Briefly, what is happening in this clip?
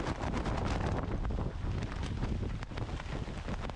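Strong typhoon wind buffeting the microphone.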